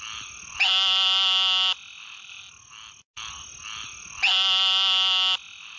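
A dark, warty frog calling with its round throat sac: two loud calls, each about a second long and held at one pitch after a quick upward slide at the start, about three and a half seconds apart. Softer calls of other frogs and a steady high-pitched tone sound between them.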